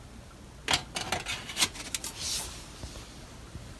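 A few sharp metallic clicks and knocks, then a short scrape, as the sheet-metal chimney pipe is handled and settles on the heater's base.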